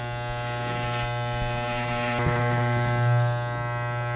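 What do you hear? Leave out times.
Electric hair clippers buzzing steadily as they shear down thick sheepskin wool.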